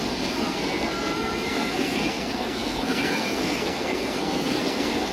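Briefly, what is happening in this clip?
Subway train running along an elevated steel structure: a steady rumble of wheels on rail.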